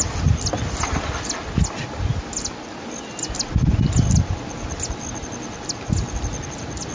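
Animal chirping: a steady series of short, very high chirps, each dropping quickly in pitch, about two or three a second with a brief pause partway, over a faint steady high tone. Irregular low rumbles and bumps come and go underneath.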